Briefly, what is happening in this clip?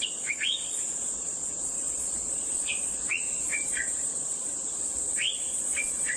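Common bulbul calling in irregular clusters of short, sharp, quick notes, over a steady high buzz of insects.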